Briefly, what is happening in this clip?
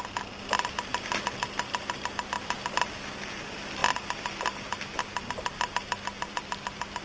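Model electric train running on the layout track.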